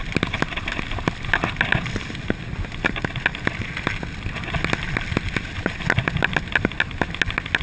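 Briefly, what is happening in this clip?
Mountain bike rattling over a gravel forest trail.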